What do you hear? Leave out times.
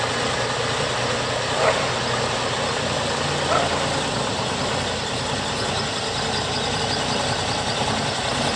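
Diesel engine of an early-1980s ERF heavy recovery truck running and pulling away.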